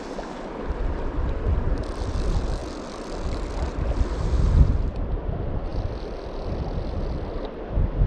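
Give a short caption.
Shallow mountain river rushing steadily over a rocky riffle.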